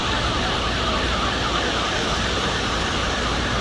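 A distant emergency-vehicle siren in a rapid up-and-down yelp, heard over a steady rushing noise.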